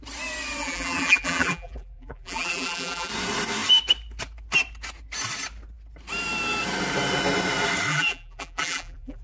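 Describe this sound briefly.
Cordless drill drilling holes through a steel bracket plate and bumper beam in four separate bursts, its motor whine rising and falling with each.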